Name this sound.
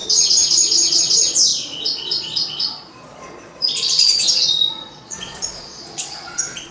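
songbird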